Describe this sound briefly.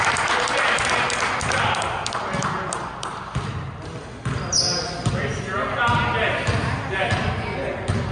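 Basketball bouncing on a gym floor during play, with voices of players and spectators echoing through the large hall.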